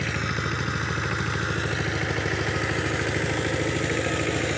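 ACI Sifang two-wheel power tiller's single-cylinder diesel engine running steadily with a rapid, even chug as it drives the rotary tiller through the soil.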